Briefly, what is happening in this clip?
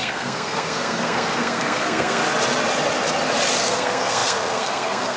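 Farm tractor diesel engine running steadily.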